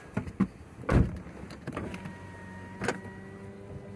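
Car power window running inside the car, after a few knocks and one loud thump about a second in; a steady hum holds through the second half.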